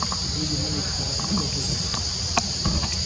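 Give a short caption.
Steady high-pitched chorus of insects over a low rumble.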